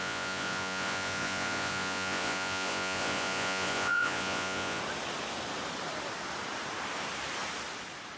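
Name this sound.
ocean waves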